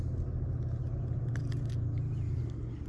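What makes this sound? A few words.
engine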